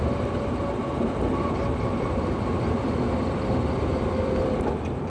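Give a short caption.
Car driving with a whining gearbox, heard from inside the cabin.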